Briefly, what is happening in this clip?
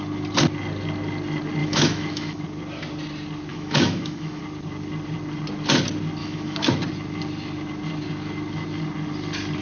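Electric typewriter humming steadily while single keys are struck slowly with a hand-held typing stick.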